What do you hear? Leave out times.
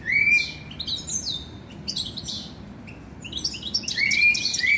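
Common blackbird singing: short phrases of whistled notes that drop in pitch, mixed with fast high twittering.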